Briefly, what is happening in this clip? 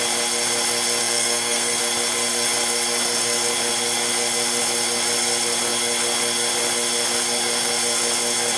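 Snap-on PS134 Pro air-conditioning service station running with a steady hum of several held tones, its machinery working through a refrigerant service cycle.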